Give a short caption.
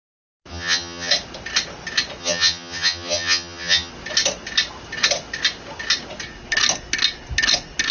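3D-printed PLA grasshopper-escapement pendulum clock ticking at a steady, even rate as the grasshopper pallets catch the escape-wheel teeth.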